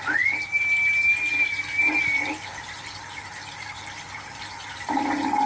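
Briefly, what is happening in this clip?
CB radio receiver on upper sideband (27.555 MHz).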